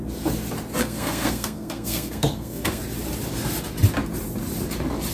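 Cardboard box flaps and paper inserts being handled as the box is opened: rubbing and rustling, with scattered light knocks and a dull thump about four seconds in.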